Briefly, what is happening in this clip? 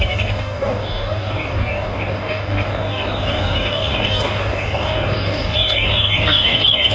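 Small songbirds chirping and trilling in the trees, several calls overlapping.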